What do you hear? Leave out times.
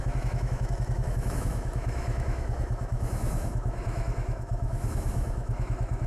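Single-cylinder motorcycle engine running steadily at low revs, a fast even pulsing throb with no revving.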